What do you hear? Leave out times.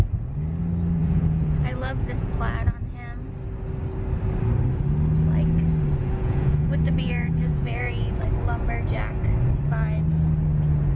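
Inside a moving car's cabin: steady engine and road rumble, with a low hum that rises and falls in pitch several times and indistinct voices over it.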